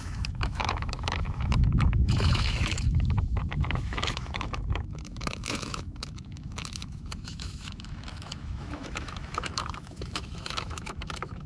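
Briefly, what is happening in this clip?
Plastic food packaging crinkling and scraping in the hands as a self-heating meal pouch is opened and its heating-pad sachet is taken out and handled, with many irregular crackles.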